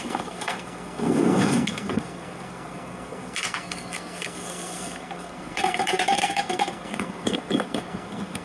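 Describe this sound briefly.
Ice cubes clinking and clattering in a plastic bottle while a cold drink is made.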